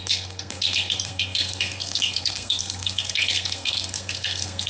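Flour-coated chicken pieces sizzling and crackling in hot oil in a wok as they are lowered in with tongs. The crackling grows busier about a second in, over a steady low hum.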